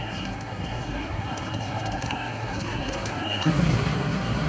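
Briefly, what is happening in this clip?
Street traffic: motorbikes and cars passing on a town road, a steady rumble and hiss that changes abruptly a couple of times.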